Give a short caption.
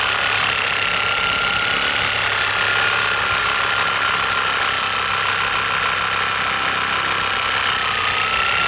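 Corded electric reciprocating saw running continuously, its blade cutting into tree roots at the base of a stump.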